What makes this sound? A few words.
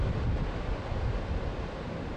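river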